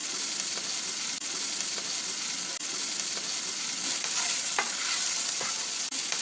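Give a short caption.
Tomato-onion masala with mixed vegetables sizzling in a stainless steel kadai while a metal spoon stirs it, with scattered clicks and scrapes of the spoon against the pan.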